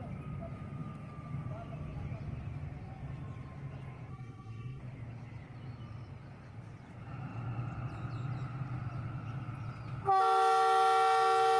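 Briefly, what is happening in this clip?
Pakistan Railways diesel-electric locomotive idling at the platform.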